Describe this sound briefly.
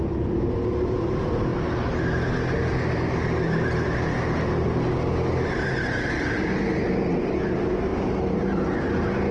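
Go-kart engine running at racing speed, its pitch rising and falling as the throttle is worked through the corners.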